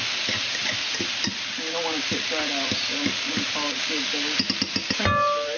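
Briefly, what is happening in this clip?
Steady sizzle of fish fillets and vegetables frying in pans on the stovetop. Over it, a utensil scrapes and knocks in a stainless steel pot as cooked quinoa is fluffed and scooped out.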